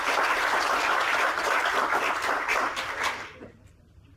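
Audience applauding, dense clapping that dies away about three and a half seconds in.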